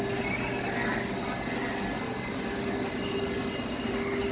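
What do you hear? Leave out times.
Steady hum and whine of a Vande Bharat Express electric trainset standing at the platform with its doors open, several held tones over a mechanical rumble.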